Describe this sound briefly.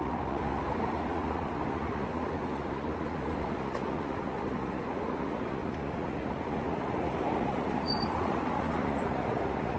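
Steady road traffic noise from cars passing on a busy street.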